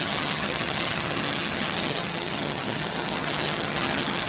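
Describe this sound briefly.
Waterfall cascading over rock ledges: a steady, unchanging rush of falling water.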